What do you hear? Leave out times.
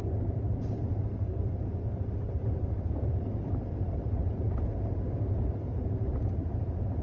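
Concrete mixer truck's diesel engine running with a loud, steady low rumble and a faint hum above it.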